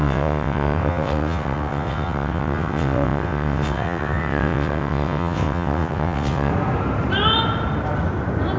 Cra., Bogotá, Colombia - Little Crowded Atmosphere - Bogota Street
You will hear: dogs, people walking, people talking, various types of vehicles, car, motorcycles, light wind, dog, ambulance siren, reverb of park.
Región Andina, Colombia, 12 May 2021, 19:15